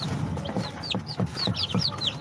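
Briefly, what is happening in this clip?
A brood of day-old Brahma, bantam Cochin, Sultan and İspenç chicks peeping nonstop.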